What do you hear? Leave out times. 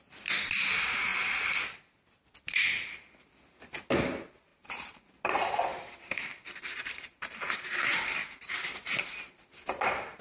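Unboxing handling noise: a cardboard box, paper inserts and a small metal lighter being handled, with irregular rustling, clicks and taps.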